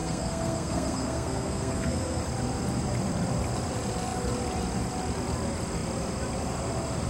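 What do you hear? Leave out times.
Outdoor ambience: a steady high-pitched insect drone over a low background rumble, with no distinct events.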